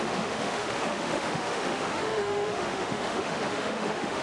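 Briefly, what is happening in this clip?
A large herd of wildebeest crossing a river: a dense, steady splashing and churning of water from many animals plunging in and wading across.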